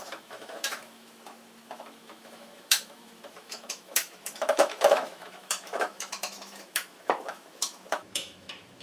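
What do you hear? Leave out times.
Irregular metal clinks and rattles of bolts and perforated steel hanger brackets being handled as a garage door opener's motor unit is fitted up to them.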